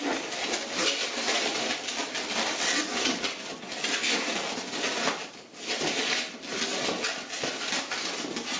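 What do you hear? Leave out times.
White latex 260 twisting balloon squeaking and rubbing as hands twist and fold it into bubbles.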